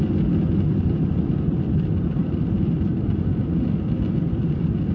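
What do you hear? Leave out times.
Airbus A319 cabin during take-off: the jet engines run at take-off thrust as a loud, steady, deep noise with a faint steady high whine above it, while the airliner speeds down the runway and lifts off.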